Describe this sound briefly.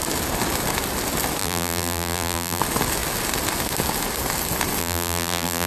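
Burger patties and sliced red onion sizzling on a wire grill over a small wood-burning stove, a steady hiss with the wood fire crackling in scattered sharp pops.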